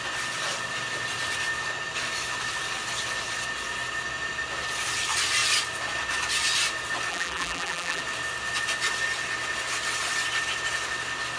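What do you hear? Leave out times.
Water spraying from a hose nozzle in several short hissing bursts, over a steady hum with a thin high-pitched whine.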